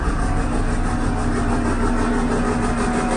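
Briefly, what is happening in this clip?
Steady hum of city street traffic.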